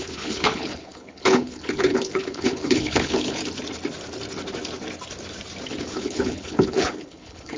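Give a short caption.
Bristle brush scrubbing soapy metal fan blades over a basin of sudsy water, with water splashing and dripping as the blades are dipped and lifted.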